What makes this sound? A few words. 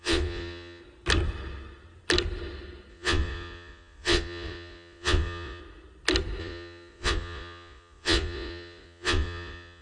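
metronome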